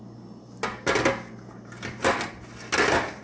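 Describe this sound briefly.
A steady low hum with faint small clicks.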